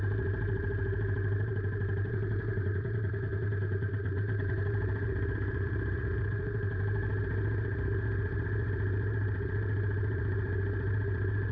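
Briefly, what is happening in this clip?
Royal Enfield Meteor 350's single-cylinder engine running steadily, with no revving.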